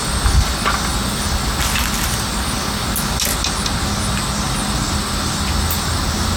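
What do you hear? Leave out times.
A low, uneven rumble runs throughout, with a handful of short, light clicks scattered through it.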